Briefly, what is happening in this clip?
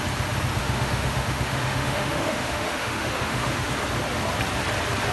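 Fast-flowing floodwater rushing across and past a road crossing, a steady rushing noise.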